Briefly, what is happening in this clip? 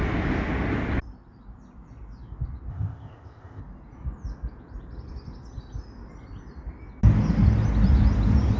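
Street traffic going past, a steady rushing noise that swells and fades and stops and starts suddenly several times.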